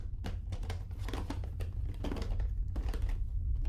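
Crinkling and rustling of packaging being handled and unwrapped by hand: a run of irregular crackles, over a steady low hum.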